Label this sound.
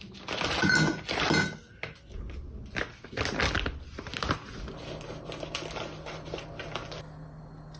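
plastic packaging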